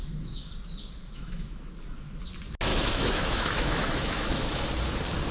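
A bird calling with a run of quick, high, falling chirps. About two and a half seconds in this gives way abruptly to a louder, steady rushing noise.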